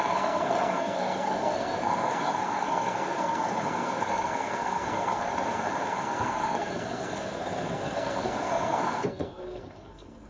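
LG F1222TD Direct Drive front-loading washing machine mid-wash: water sloshing and rushing in the drum as the load tumbles, a steady loud wash noise that cuts off suddenly about nine seconds in, leaving only a faint background.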